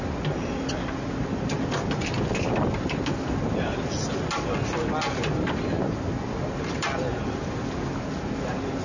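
Scattered metallic clicks and clanks of linked 25 mm rounds being loaded into the feed tray of a Mk 38 M242 Bushmaster gun mount, over a steady low machinery hum.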